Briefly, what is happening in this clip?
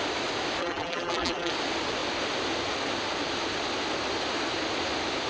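Waterfall rushing: a loud, steady hiss of falling water that does not change.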